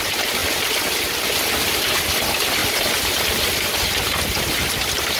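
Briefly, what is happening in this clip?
Small hail mixed with rain falling steadily on a covered porch and its deck: a dense, even patter of many tiny ticks.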